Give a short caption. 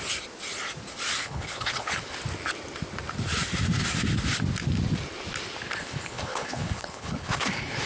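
Hands pressing and patting pie pastry dough flat on a floured plastic cutting board, without a rolling pin: irregular soft thumps and rubbing with scattered light clicks.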